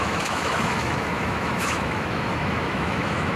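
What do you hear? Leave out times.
Water splashing in a shallow rock pool as a person wades in, drops into the water and swims with arm strokes.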